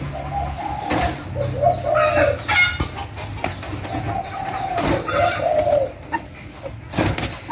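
Caged common moorhen giving a string of short, low, arched clucking calls, about five of them at roughly one-second spacing, as a hand provokes it through the bars: the bird is agitated and aggressive. A few sharp clicks and knocks from the cage wire come between the calls.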